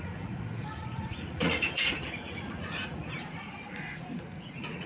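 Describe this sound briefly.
Dry twigs snapping a few times with sharp cracks as fuel is broken for a clay chulha.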